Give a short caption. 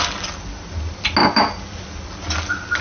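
Slotted steel spatula scraping and knocking against a kadhai as makhana (fox nuts) are stirred and turned in a little hot ghee, with a light sizzle beneath.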